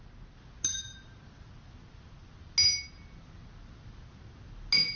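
A teaspoon tapping drinking glasses filled with water to different levels: three single clinks about two seconds apart, each ringing briefly before fading.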